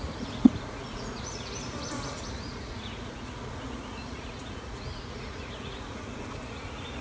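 Honeybees buzzing as a faint, steady hum around an open nuc box, with one sharp knock about half a second in.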